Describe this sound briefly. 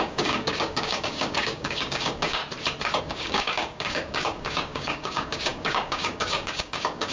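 A deck of tarot cards being shuffled by hand.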